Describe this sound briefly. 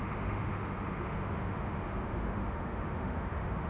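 Steady outdoor urban ambience: an even hiss of distant traffic with a constant low hum.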